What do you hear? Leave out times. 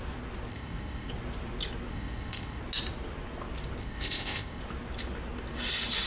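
Close-miked eating sounds: wet chewing and mouth noises in short bursts, with sharp clicks of a spoon and fingers against plastic food containers.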